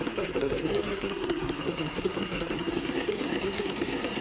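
Heavy-duty sewing machine running steadily, stitching through layers of sailcloth with a fast, even needle rhythm.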